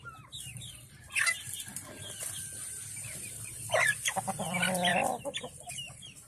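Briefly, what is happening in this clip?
Flock of domestic chickens, hens and roosters, clucking and calling as they feed.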